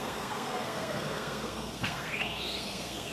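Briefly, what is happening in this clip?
Large CNC router running.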